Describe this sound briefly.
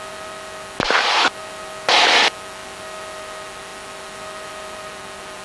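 Steady electrical hum and faint hiss on a Cessna 172's radio and intercom audio feed, with no engine noise.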